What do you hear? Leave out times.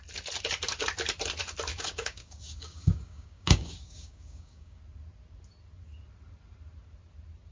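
Handling noises at a craft table.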